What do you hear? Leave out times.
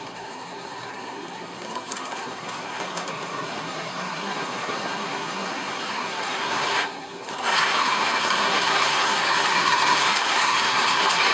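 Bench drill press running steadily.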